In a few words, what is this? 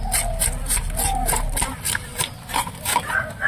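chicken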